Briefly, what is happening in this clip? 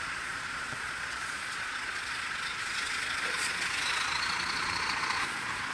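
A BMW F700GS motorcycle on the move in traffic, heard from a helmet-mounted action camera.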